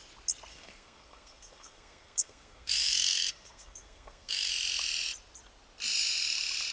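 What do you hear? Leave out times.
Red-billed oxpecker calling.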